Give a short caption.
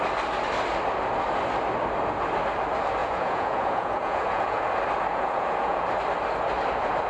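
Chicago subway train running through a tunnel: a steady noise of wheels on rail and the moving car, with a few faint knocks, heard from inside the car.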